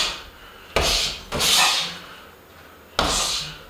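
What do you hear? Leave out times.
Strikes landing on a hanging heavy punching bag, thudding in quick combinations of two to four hits with short pauses between them.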